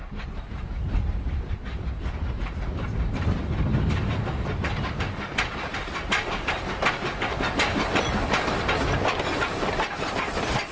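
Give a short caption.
Steam locomotive exhaust beats from a small saddle-tank engine working a passenger train.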